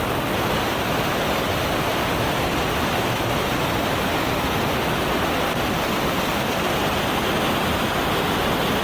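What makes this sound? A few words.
creek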